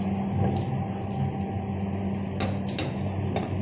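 Steel slotted spoon scooping thick halwa out of a metal kadhai onto a ceramic plate, scraping and knocking against the pan and plate, with three sharp clinks in the second half over a steady low hum.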